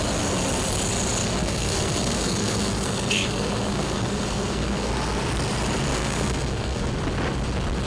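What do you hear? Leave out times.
Steady wind rush over the microphone with the low hum of a motorbike engine, riding along at a constant pace.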